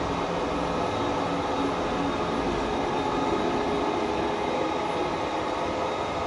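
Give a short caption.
Ecovacs Deebot 901 robot vacuum cleaner running a cleaning pass, its suction fan and brushes whirring steadily with a faint whine as it drives around.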